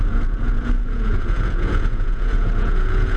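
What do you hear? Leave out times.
A hatchback being driven hard on a road course: wind rushing over the microphone makes a steady loud rumble, with the car's engine underneath, its pitch rising and falling through the corners.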